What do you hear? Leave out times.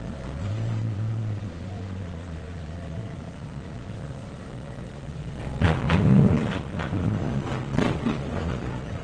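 Komatsu wheeled excavator's diesel engine running steadily while digging, its note swelling several times as the hydraulics take load. Sharp knocks and scrapes of the bucket working soil and rubble come through now and then.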